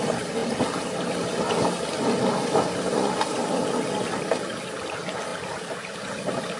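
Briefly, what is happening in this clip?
Toyota Land Cruiser 300 crawling slowly through a shallow rocky stream.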